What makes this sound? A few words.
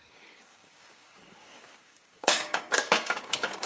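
clicking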